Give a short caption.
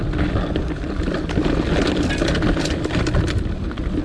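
Hardtail mountain bike riding down a rocky dirt trail: tyres rolling over dirt and stones, the bike rattling and knocking over bumps, with wind noise on the microphone.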